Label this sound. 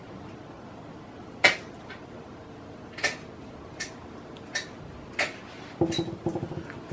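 puppy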